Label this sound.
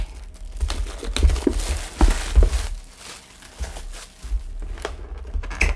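plastic wrap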